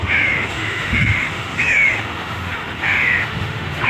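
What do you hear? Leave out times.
Crows cawing again and again, many short falling calls, often overlapping one another.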